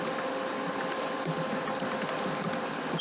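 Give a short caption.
Computer keyboard being typed on: faint, irregular key clicks over a low steady hum.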